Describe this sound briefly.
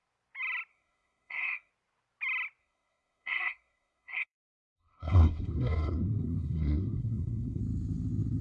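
Hippopotamuses making a run of deep grunting, honking calls.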